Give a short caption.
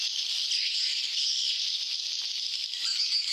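Recorded swiftlet calls: a dense, unbroken chorus of high, rapid chirping twitters, the kind of lure sound played from swiftlet houses to attract nesting birds.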